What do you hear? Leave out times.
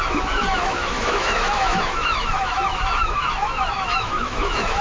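A flock of gulls calling continuously, many short overlapping calls in a busy chorus.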